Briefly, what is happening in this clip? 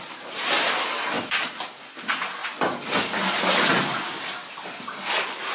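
Close rustling and knocking of cave-diving gear being handled right at the microphone, irregular and uneven.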